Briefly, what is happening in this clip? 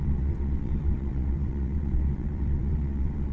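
Jet airliner cabin noise in flight: a steady low rumble of the engines and airflow heard through the cabin, without change.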